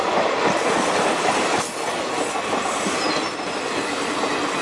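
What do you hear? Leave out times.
Indian Railways passenger coaches passing slowly: a steady rolling rumble and clatter of wheels on the rails, with a few faint brief wheel squeals.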